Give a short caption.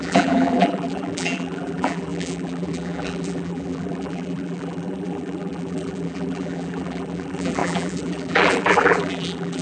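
Kitchen handling sounds: a cupboard door and ceramic bowls knocked and set down on a countertop, a handful of separate clatters spread through.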